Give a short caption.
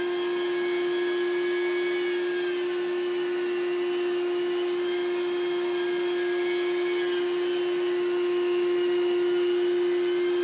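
Rotary carpet-extraction machine running with its vacuum on.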